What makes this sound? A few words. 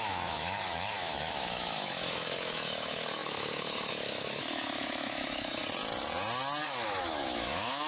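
chainsaw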